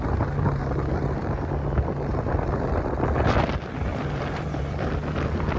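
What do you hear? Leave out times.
A car engine running with a steady low hum.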